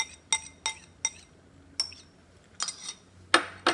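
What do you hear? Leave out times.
Metal spoon clinking and scraping against ceramic bowls.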